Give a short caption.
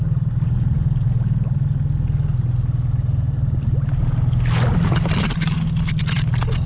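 A boat's motor running steadily at trolling speed, a constant low hum.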